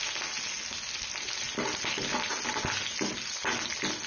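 Chopped green chillies and whole spices (panch phoran, bay leaf, black peppercorns) sizzling in hot oil in a metal kadhai: the tadka, or tempering, stage of a curry. Over the steady sizzle, a steel ladle stirs and scrapes against the pan in irregular short clicks.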